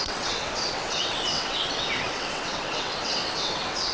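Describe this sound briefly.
Several wild birds singing and chirping: many short, high-pitched calls and trills over a faint steady hiss, with a few soft clicks.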